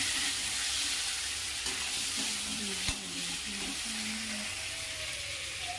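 Cauliflower and potato pieces frying in hot oil in an iron kadhai, with a steady high sizzle, while a perforated metal spatula stirs them against the pan. There is a single sharp knock about halfway through.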